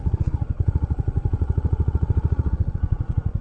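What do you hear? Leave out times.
Motorcycle engine running at low revs with an even, rapid thud of exhaust pulses, heard close from the rider's seat as the bike rolls slowly.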